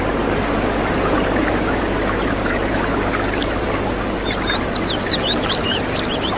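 Stream running steadily, with a few high bird chirps at the start and a rapid run of short high chirps from about four seconds in.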